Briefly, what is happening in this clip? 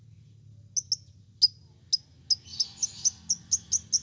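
Fischer's lovebird, a male, calling at a rival.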